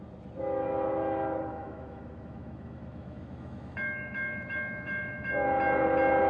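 Diesel locomotive's multi-chime air horn blowing a long blast, then a second blast starting about five and a half seconds in and held, as the train approaches a grade crossing. From about four seconds in, a bell rings a few strokes a second.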